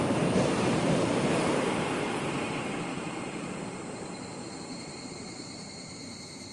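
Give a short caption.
Shinkansen high-speed train passing on the viaduct.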